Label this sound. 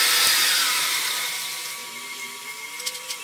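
bandsaw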